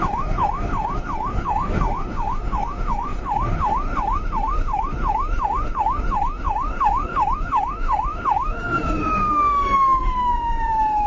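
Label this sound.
siren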